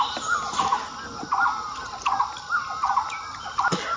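Birds calling over and over in short, chattering phrases, several a second, with a single sharp click near the end.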